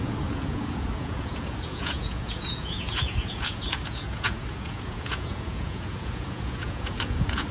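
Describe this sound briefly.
A 3x3 Rubik's Cube being turned by hand during a speed solve.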